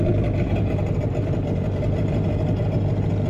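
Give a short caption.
12 hp outboard motor on an inflatable boat running steadily under way at a constant throttle.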